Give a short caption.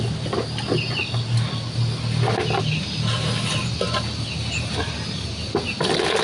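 Watery buffalo feed being poured and scooped between a plastic bucket and a metal basin, splashing in three bursts.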